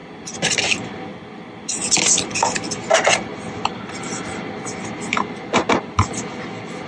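Paper and card being handled: a booklet closed and a thin card sleeve slid and turned in the hands, giving faint rustling and scraping with a few soft ticks, busiest from about one and a half to three and a half seconds in.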